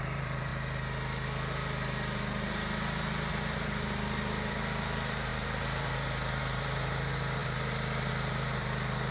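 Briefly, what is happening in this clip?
Husqvarna Rider 17 AWD ride-on's engine running steadily under load, driving a front-mounted rotary sweeper brush that sweeps snow.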